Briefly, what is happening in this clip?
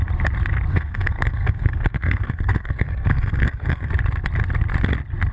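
Steady low rumble of wind buffeting and tyre-on-road noise picked up by a bicycle-mounted GoPro action camera while riding, with frequent small knocks and rattles from the bike over the road surface.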